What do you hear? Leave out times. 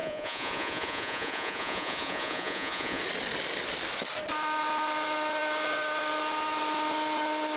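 Power tools shaping a wooden tabletop: first a jigsaw cutting a curve.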